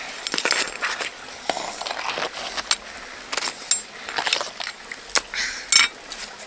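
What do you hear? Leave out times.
Irregular sharp clicks, knocks and crunches of hard things being handled.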